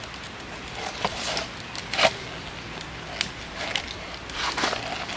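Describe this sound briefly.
Split bamboo strips clicking and rustling as they are handled and bound together with cord, in scattered short knocks and scrapes at irregular intervals.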